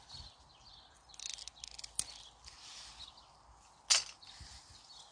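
Pea vines rustling as pea pods are picked by hand and dropped into a stainless steel colander, with two sharp clicks about two and four seconds in, the second the loudest.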